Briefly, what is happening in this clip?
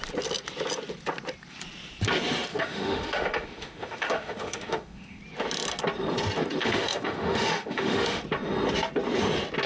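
Ratchet wrench clicking in quick runs as a nut is run a long way down the rear brake's long adjusting bolt.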